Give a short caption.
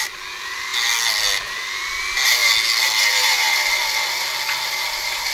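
Handheld rotary tool with a small sanding drum running at high speed, sanding the edge of a wooden cross.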